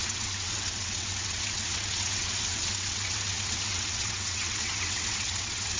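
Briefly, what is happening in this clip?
Water rushing steadily into a canal lock chamber through the opened paddles as the lock fills, a constant hiss. Under it a narrowboat's diesel engine idles with a low, even pulse.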